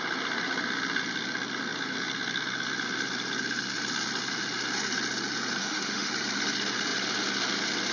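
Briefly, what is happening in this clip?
Tractor engine running under load while driving a PTO-powered straw chopper-reaper that is cutting and chopping wheat stubble: a steady, dense mechanical din of engine and whirring chopper.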